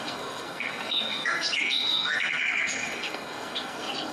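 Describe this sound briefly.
Caged finches, European goldfinches among them, chirping and singing.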